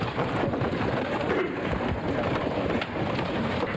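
Audience applauding, a dense, steady clatter of clapping at an even level.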